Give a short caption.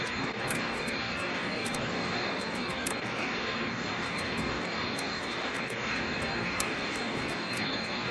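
A steady, loud rushing roar of noise with no clear pitch, the kind made by strong wind on a microphone or a ship's engine room drone.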